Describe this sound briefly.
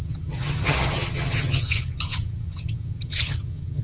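A small wrapper being torn and peeled open by hand.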